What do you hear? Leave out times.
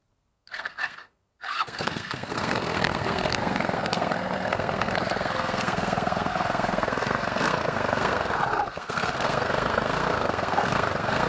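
Small go-kart engine being started.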